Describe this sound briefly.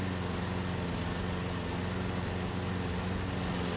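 Craftsman lawnmower's Briggs & Stratton Quantum single-cylinder engine running steadily.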